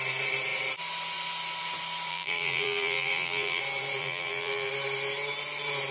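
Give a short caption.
Benchtop table saw running and cutting through a bark-edged log slab: a steady motor whine under the hiss of the blade in the wood. The pitch and level jump abruptly several times.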